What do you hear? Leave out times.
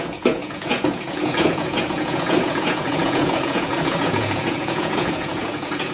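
Black domestic sewing machine stitching a seam through layered cotton fabric.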